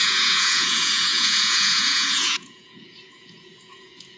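Bernzomatic handheld gas torch burning with a steady hiss, heating heat-shrink tubing over a crimped cable lug, then cut off abruptly about two and a half seconds in; faint ticks of handling follow.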